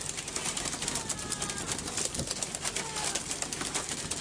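Steady rushing noise of wind and sea on an open fishing-boat deck, with scattered knocks and a few short, high bird-like calls.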